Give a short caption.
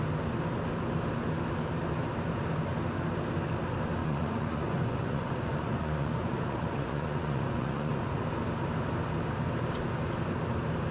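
Desk circulator fan running steadily.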